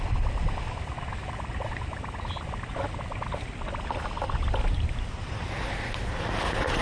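Baitcasting reel being cranked to retrieve a lure across the water, with soft irregular clicking, one sharp click about five and a half seconds in and a short rustle near the end.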